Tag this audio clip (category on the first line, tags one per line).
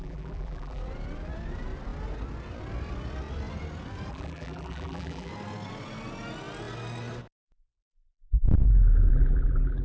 Sound effects > Other mechanisms, engines, machines
explosion
nuke
weapon
space-cannon
shockwave
mass-destruction
orbital-strike